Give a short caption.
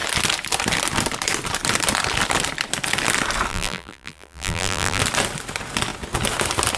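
A person crunching and chewing potato chips close to the microphone.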